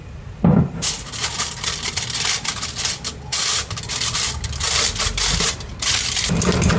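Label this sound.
aluminium foil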